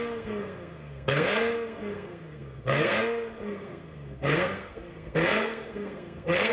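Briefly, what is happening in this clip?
Nissan 370Z's 3.7-litre V6 revved repeatedly in place through a valved exhaust: six quick blips, each rising sharply and falling back to idle.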